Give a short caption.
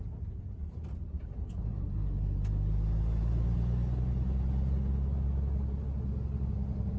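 1967 Willys Rural's six-cylinder engine running while the vehicle drives.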